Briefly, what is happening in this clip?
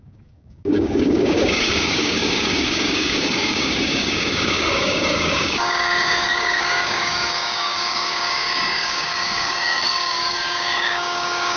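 Band saw running and cutting a curve through a wooden board: a steady machine hum with the noise of the blade in the wood.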